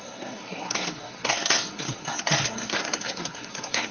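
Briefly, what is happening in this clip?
Typing on a computer keyboard: an irregular run of key clicks as a username and password are entered.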